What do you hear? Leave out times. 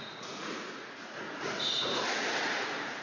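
Squash rally: the ball struck by rackets and hitting the walls, about six sharp hits that echo around the court, with shoes squeaking on the wooden floor between them.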